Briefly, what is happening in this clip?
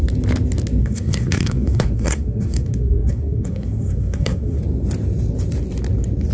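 Toy packaging being torn open and crinkled by hand, with scattered sharp clicks and rustles.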